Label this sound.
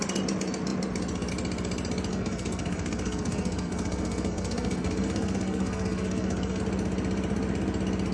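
lawn mower engine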